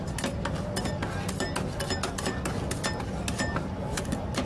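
Metal spatulas clicking and scraping on the frozen steel plate of a rolled ice cream pan as the ice cream mixture is worked, in irregular taps. Near the end a dull thump, then a quick run of chopping taps.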